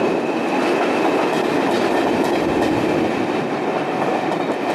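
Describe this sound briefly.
Diesel-hauled passenger train of Mk1 coaches passing, with a steady rolling rumble and wheels clattering over rail joints and pointwork.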